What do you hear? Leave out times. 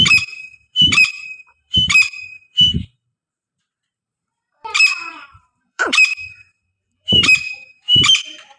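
Caged grey francolins (teetar) calling: a long series of short, sharp whistled notes.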